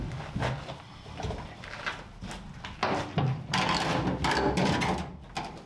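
Irregular knocks, clunks and scrapes from a Nissan 350Z fuel tank shifting and bumping against a trolley jack as it is manhandled.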